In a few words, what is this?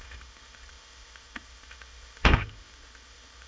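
airsoft gun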